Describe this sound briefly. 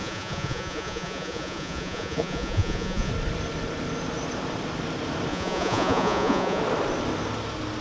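Vehicle engines running at a low, steady idle, the hum shifting slightly in pitch a couple of times.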